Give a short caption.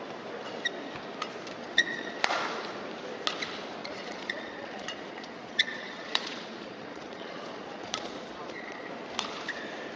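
Badminton rally.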